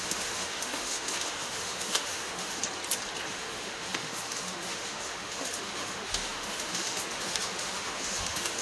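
Steady rain falling on a wet paved alley: an even hiss with scattered sharper drips.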